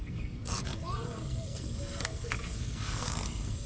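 A few light, sharp clicks of plastic push-pin fasteners being worked loose from a car's underbody splash shield by gloved hands.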